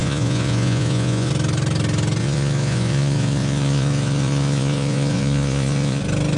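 Small boat's engine running steadily and loudly, with an even low-pitched drone.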